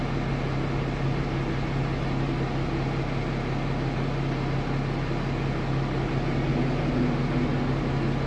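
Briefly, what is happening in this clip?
Steady mechanical hum inside a car's cabin with a constant low tone and no change in pitch.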